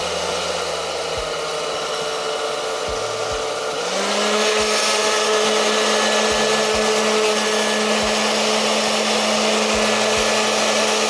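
Hot Tools hair dryer blowing hot air to shrink heat-shrink tubing over soldered wire splices. A steady whir that steps up to a higher, louder speed about four seconds in, then cuts off near the end.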